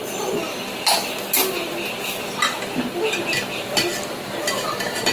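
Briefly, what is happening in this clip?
A handful of light, scattered taps and clicks of kitchen utensils: a cooking spoon knocking against a metal pot as soup is stirred.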